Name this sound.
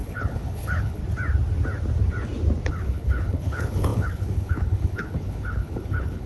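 animal call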